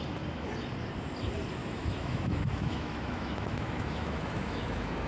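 Wind rustling the leaves of potted poplar saplings, a steady hiss, with faint bird chirps over it and a few soft knocks around the middle.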